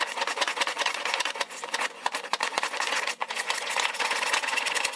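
Rapid, irregular clicking of a ratchet wrench with a 10 mm socket as a nut behind the fender liner is backed off, over a faint steady low hum.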